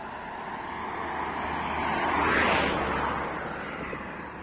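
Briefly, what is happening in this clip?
A car passing by on a highway.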